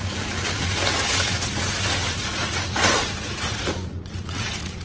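Honeycomb kraft packing paper crinkling and rustling as it is pulled out of a cardboard box, with a couple of louder crackles.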